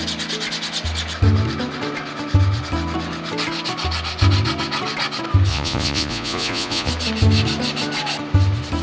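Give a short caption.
Sandpaper rubbing in quick back-and-forth strokes over a hand-carved wooden mask, smoothing the carved surface.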